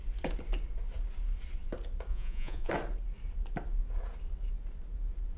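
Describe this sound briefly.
Small candy pieces being tipped and shaken out of a small plastic bowl into a large plastic mixing bowl: a dozen or so irregular taps and knocks.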